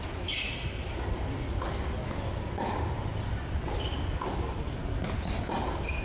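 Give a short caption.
Tennis ball being hit and bouncing during play: an irregular string of sharp pops and knocks.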